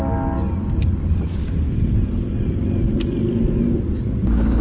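Steady low rumble with a few sharp clicks and a brief buzzing tone near the start; about four and a half seconds in it gives way to the louder, steady drone of the boat's outboard motor running under way.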